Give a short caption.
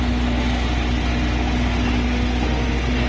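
Alishan Forest Railway diesel locomotive's engine idling steadily with a low, even drone.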